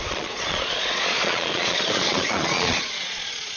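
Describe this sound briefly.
Large-scale ARRMA Talion XL electric RC truck running hard on dirt: its brushless motor whines, rising and falling in pitch as it accelerates and lets off, while the tyres spray loose sand. A few sharp clicks stand out.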